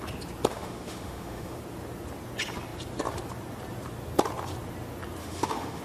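Tennis serve and baseline rally on a hard court: the ball struck by the rackets and bouncing, heard as a string of short sharp pops about a second apart.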